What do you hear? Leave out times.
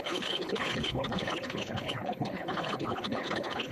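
Thin steel umbrella rib being sharpened by hand, its tip rubbed back and forth along a flat sharpening block: repeated scratchy scraping of metal on the abrasive.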